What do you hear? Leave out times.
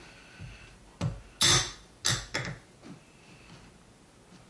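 A steel Harbor Freight F-clamp being fitted onto a pine block. A cluster of metal clacks comes as its sliding jaw is moved along the bar.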